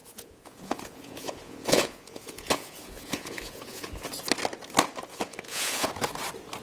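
A VHS tape and its plastic case being handled: a run of sharp clicks and taps, with a longer rustle about five and a half seconds in.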